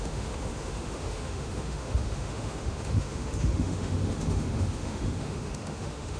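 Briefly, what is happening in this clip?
Heavy, steady rain falling on lawns and pavement, with low rumbles of distant thunder rolling in and out.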